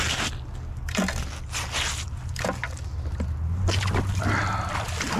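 Rusty debris being scraped and pulled off a magnet-fishing magnet by gloved hands: a run of irregular, gritty crunching scrapes, the loudest about a second in.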